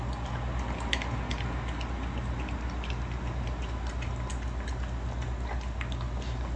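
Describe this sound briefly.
A dog eating shredded boneless chicken from a stainless steel bowl: soft chewing with many small, irregular clicks, over a steady low hum.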